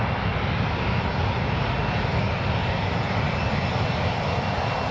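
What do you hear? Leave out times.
Boeing 747-400 airliner on landing approach, its four jet engines giving a loud, steady roar.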